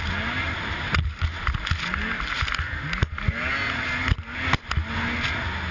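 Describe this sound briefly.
Racing snowmobile engine revving up and down over and over.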